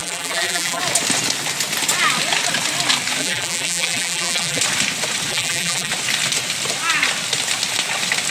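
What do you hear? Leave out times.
Golf-ball-sized hail and rain falling steadily on a lawn and concrete walkway.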